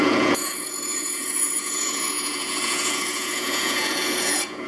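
Delta band saw running with its blade cutting through a small block of wood. The cutting noise starts about half a second in and stops about a second before the end, leaving the saw running free.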